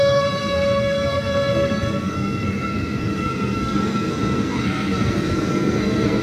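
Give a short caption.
Škoda EJ675 double-deck electric train approaching and passing on the adjacent track.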